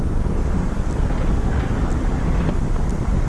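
Loud, steady low rumble of wind and road noise from a car driving at highway speed, with wind buffeting the microphone.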